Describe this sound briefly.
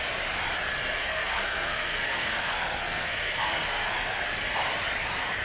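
Cordless Dyson handheld vacuum running steadily with a high-pitched whine as its motorized brush head is passed back and forth over a carpeted car floor mat, sucking up grass clippings, sand and dog hair.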